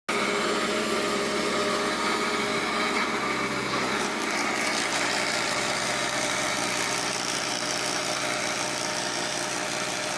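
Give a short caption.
Caterpillar 277C compact track loader's diesel engine running steadily under load, driving a 67-inch Erskine 1812 snowblower attachment that is throwing snow.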